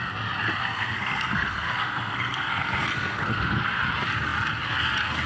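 Bike wheel turning with a crushed soda can lodged against the tyre, making a steady scraping hiss as the rubber rubs on the can. This is the friction that burns the tyre.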